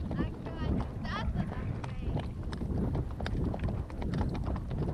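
Horses' hooves striking a dirt track, a run of short irregular knocks over a steady low rumble, with a voice briefly about a second in.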